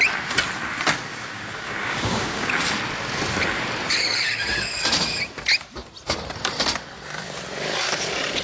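Skateboard wheels rolling on concrete, with several sharp clacks of the board. A brief high squeal comes about halfway through.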